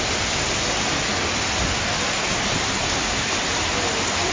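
Heavy thunderstorm rain falling steadily, an even hiss with no thunderclap.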